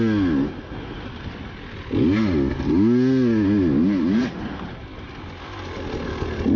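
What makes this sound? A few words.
motorcycle engine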